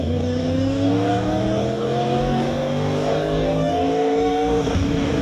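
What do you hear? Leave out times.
2016 Yamaha R1's crossplane inline-four, with a cat-delete exhaust, under hard riding on track.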